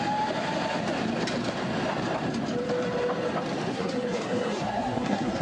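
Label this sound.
tram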